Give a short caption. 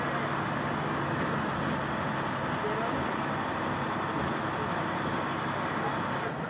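Cabin sound of a 2006 IC CE school bus's DT466 inline-six turbo diesel running under way, a steady engine drone mixed with road noise.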